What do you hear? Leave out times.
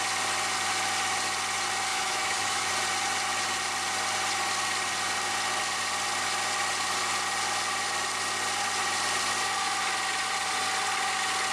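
Chinese mini lathe running under power feed while a carbide insert tool takes a turning cut along a thin mild steel spindle.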